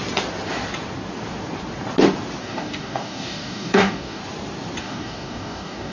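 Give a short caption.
About five sharp, scattered taps and knocks, irregularly spaced, from a cat at play.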